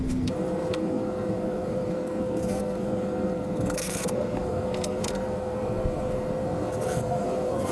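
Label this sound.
wooden boards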